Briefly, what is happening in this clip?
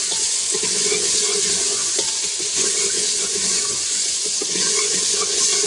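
Potato cubes sizzling in hot ghee and masala in an aluminium pot over a wood fire, stirred with a steel ladle.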